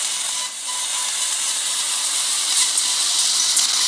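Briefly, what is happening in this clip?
Laser cutting machine flying-cutting 2 mm steel sheet at 10 m/min: a steady high hiss from the cut, with a thin steady whine and fine scattered ticks as the head cuts rows of small holes.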